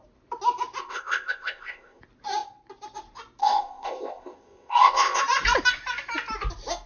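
A baby laughing hard in repeated high-pitched bursts, building to a long run of rapid laughs near the end.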